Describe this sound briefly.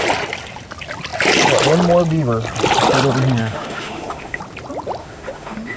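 Water splashing and sloshing as a person in waders moves and handles a trapped beaver in shallow water.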